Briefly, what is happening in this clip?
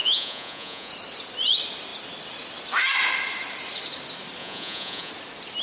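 Songbirds chirping: many short, high whistled notes sweeping up or down, with rapid trills and a few louder, harsher calls.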